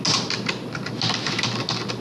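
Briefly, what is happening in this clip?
Typing on a computer keyboard: irregular runs of key clicks.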